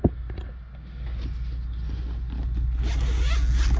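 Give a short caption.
Zipper pulled open on a fabric DeWalt tool bag.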